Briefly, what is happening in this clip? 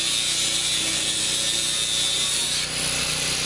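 DeWalt 4.5-inch, 7-amp angle grinder with a new cut-off blade cutting through the roughly eighth-inch steel shell of a sealed air-conditioner compressor: a continuous high whine over grinding noise.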